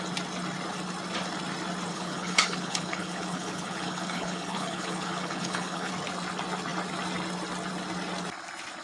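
Paella sauce simmering and bubbling in a wide metal pan on a gas hob, with a few light clicks of tongs against the pan as the shrimp are lifted out. A steady low hum underneath stops about eight and a half seconds in.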